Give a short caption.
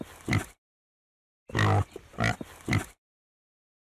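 Domestic pig grunting.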